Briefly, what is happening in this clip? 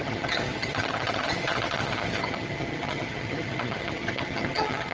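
A hot wire scraping and rubbing along a wing-rib template as it is drawn through a foam block, in irregular strokes with many small clicks, over a steady hum.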